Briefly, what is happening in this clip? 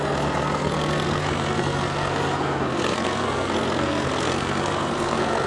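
A vehicle engine running continuously, its note shifting up and down a few times.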